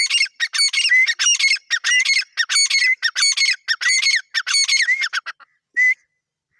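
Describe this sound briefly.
Grey francolin (teetar) calling.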